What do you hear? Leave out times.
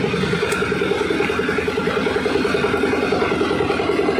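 Diesel engine idling steadily with an even, rapid pulse.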